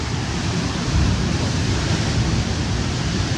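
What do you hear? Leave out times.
Rough sea surf churning and washing against the foot of a rocky cliff.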